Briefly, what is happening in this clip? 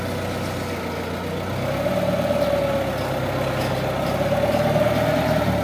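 Forklift engine running and revving up and down as the forklift carries a pallet and sets it on a truck bed.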